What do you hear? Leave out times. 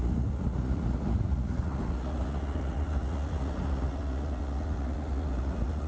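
Motorcycle cruising at highway speed: a steady engine hum under wind rush on the microphone.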